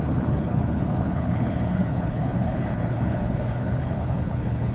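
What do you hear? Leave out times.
Boeing 737-200's Pratt & Whitney JT8D turbofan engines running at taxi power.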